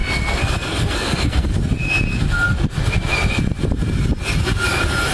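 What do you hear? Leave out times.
Loaded freight wagons of a diesel-hauled train rolling past across a bridge: a steady low rumble with the irregular clatter of wheels over the rails, and short high squeals scattered throughout.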